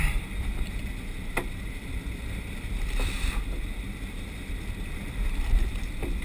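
Steady low rumble of wind and boat noise at sea on a head-mounted camera's microphone, with a few sharp clicks, the sharpest a little under one and a half seconds in.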